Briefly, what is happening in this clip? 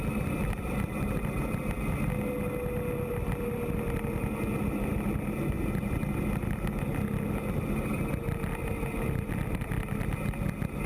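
Steady rush of wind buffeting the camera's microphone as an e-mountain bike descends a paved mountain road at speed. A faint engine hum comes from the motorcycle and cars just ahead.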